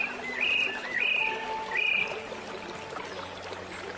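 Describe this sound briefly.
Steady trickling of running water.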